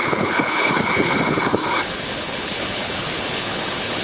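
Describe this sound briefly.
An Antonov An-124's turbofan engines running with a steady high whine over a rushing noise.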